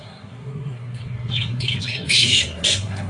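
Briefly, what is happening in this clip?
Caged lovebirds giving short, harsh squawks.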